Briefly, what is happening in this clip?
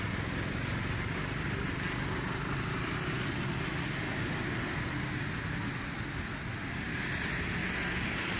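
Steady city street traffic noise, with wind on the microphone.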